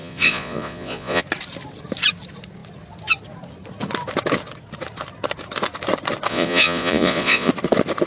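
Hands mashing hard-boiled eggs with their shells into a moist mix of chopped vegetables and pulses in a plastic bowl: irregular crackling of crushed eggshell and squelching, with small squeaky clicks.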